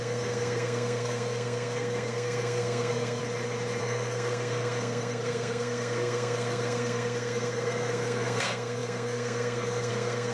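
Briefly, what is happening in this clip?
Gear-head Clausing metal lathe running steadily while threading passes are taken on the work, giving a constant machine hum with a steady whine.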